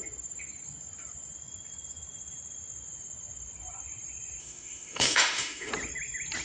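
Steady high drone of insects, then a single sharp crack of a Sharp Innova air rifle firing about four and a half seconds in, followed at once by a second sharp report and a short rattle.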